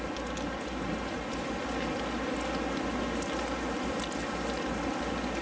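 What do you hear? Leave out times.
Steady rain: an even hiss of falling rain with scattered sharp drop ticks, over a faint steady low drone.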